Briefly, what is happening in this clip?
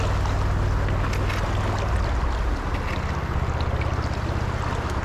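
Shallow river running fast over riffles, with a steady low rumble on the microphone that comes in suddenly just before and slowly eases.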